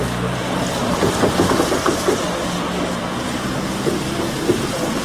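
Steam-hauled train running past: a steady rushing noise with short irregular knocks of the wheels and carriages on the rails.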